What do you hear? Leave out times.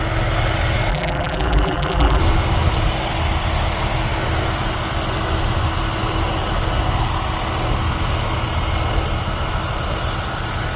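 Steady low rumble of idling vehicle engines and road traffic, with a constant low hum.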